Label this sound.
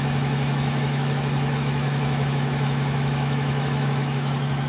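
car engine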